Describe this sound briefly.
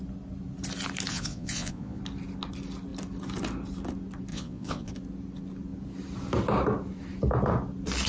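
Stir-fried somen noodles and vegetables sizzling steadily in a frying pan, with a couple of clicks from the spatula.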